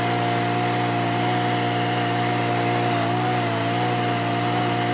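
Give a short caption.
A motor running steadily at one constant pitch, a smooth even hum with no change in speed.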